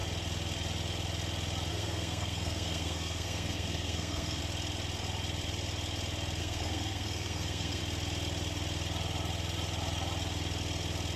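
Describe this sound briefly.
Engine of a Norwood Frontier OS23 portable bandsaw mill running steadily.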